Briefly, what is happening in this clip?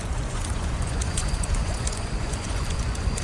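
Outdoor ambience.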